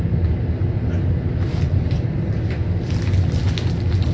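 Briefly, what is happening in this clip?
Hunter "Original" ceiling fan running on high speed: a steady low rumble of its blades pushing air.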